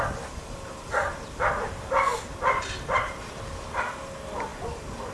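A dog barking in short, high yelps, several in a quick irregular run with a pause in the middle.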